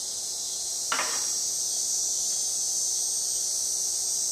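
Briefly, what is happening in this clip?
Small hammer tapping steel pins through a knife's handle scales.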